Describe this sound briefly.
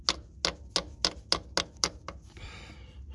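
Small claw hammer tapping a new axle seal into a 2008 Pontiac Montana's transaxle housing.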